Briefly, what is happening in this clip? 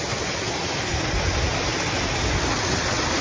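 Small waterfall splashing into a shallow rocky pool, a steady rush of falling and running water.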